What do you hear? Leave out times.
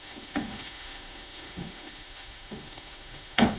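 Chopped green herbs sizzling as they fry in a pan on a gas burner.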